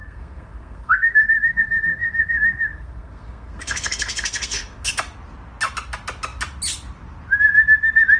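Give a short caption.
A person whistling and making mouth noises to call puppies.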